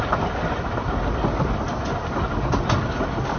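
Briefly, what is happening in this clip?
Manx Electric Railway electric tram running on its rails, heard on board: steady rumble and a faint whine, with occasional wheel clicks over the track.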